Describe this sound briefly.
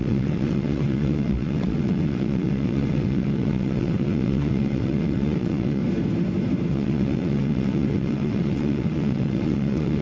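Steady drone of the CFM56 jet engines at low thrust, heard inside the cabin of a Boeing 737-800 taxiing toward the runway.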